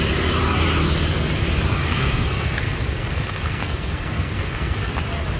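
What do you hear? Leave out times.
City street traffic on a rain-wet road: a steady low rumble of passing motorbikes and cars.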